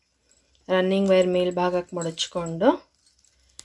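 Speech only: a woman talking for about two seconds in the middle, with quiet pauses before and after.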